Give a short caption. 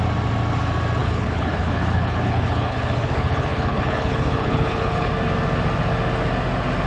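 Class 66 diesel freight locomotive running past at working power, its two-stroke V12 diesel engine giving a steady low note.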